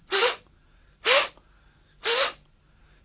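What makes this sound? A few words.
breathing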